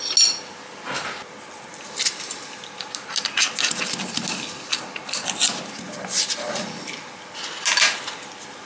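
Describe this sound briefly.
Metal clinks, taps and rattles as a twist drill is changed by hand in a milling machine's drill chuck and the removed bit is set down on the steel table.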